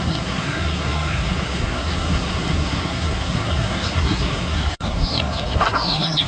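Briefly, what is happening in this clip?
Chickens in a pen.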